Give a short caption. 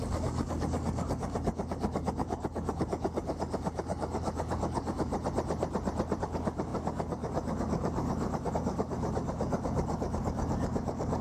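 Small helicopter idling on the ground with its main rotor turning, close by: a rapid, even chopping of the rotor blades over a steady engine hum.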